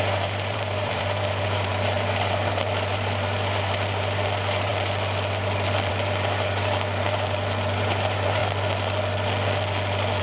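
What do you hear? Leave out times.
Stick-welding arc on a steel pipe joint, running a downhill pass around a 5G test: a steady, even sizzle over a constant low hum.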